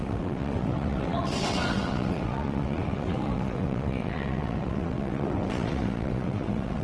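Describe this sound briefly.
Escalator running steadily as it carries the rider up, a continuous low mechanical rumble with a steady hum.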